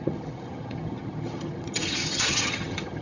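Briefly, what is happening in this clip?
A dull thump as a rack-mount server node is set down on a wooden table.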